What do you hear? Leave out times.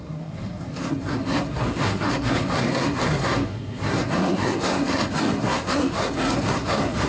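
Carl Schlieper 'Tjap Mata' hand saw crosscutting a wooden board in steady, rhythmic back-and-forth strokes.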